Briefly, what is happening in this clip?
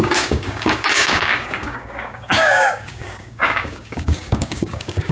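A Border Collie/Australian Shepherd puppy at play on a hardwood floor: many sharp clicks and knocks on the wood. About four short bursts of high-pitched voice break in, each in quick repeated pieces.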